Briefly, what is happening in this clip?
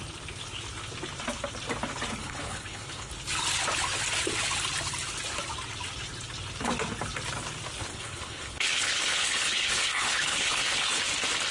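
Pieces of snakehead fish deep-frying in hot oil in a wok.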